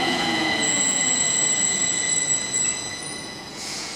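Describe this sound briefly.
Stockholm metro train slowing down: its motor whine falls steadily in pitch over high, steady wheel squeal, growing louder before easing off.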